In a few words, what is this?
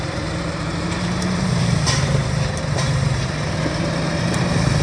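truck engine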